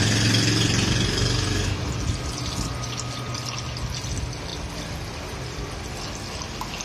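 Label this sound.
liquid pouring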